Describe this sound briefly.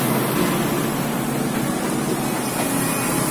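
JCB 55Z mini excavator's diesel engine running steadily under load as it digs muck out of a clogged drain.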